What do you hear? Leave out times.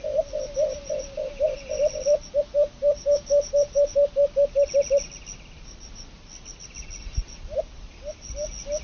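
Animal calls.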